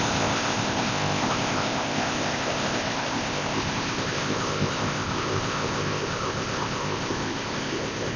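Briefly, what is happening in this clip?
Waterfall in a forest, a steady dense rush of falling water.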